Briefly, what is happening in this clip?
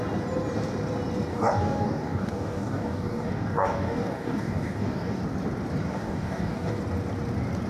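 Passenger train carriages rolling across a steel girder bridge behind a steam locomotive: a steady rumble and wheel clatter with a thin steady tone.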